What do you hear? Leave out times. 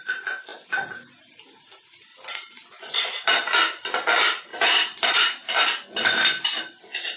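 A perforated steel skimmer scraping and clinking against a stainless steel pot as it stirs sliced onions frying in oil, with a faint sizzle underneath.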